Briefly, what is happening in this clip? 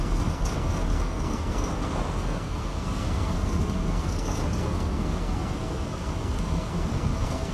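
A tram running along its line, heard from inside the car: a steady low rumble of wheels on the rails with a faint constant hum running through it.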